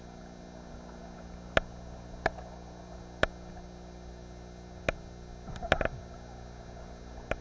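Steady electrical hum from the camera's recording, broken by sharp knocks every second or so, with a quick cluster of them about two-thirds of the way through.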